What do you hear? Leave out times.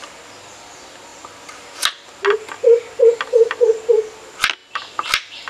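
A kitchen knife cuts through raw peeled potatoes and knocks on a wooden chopping board.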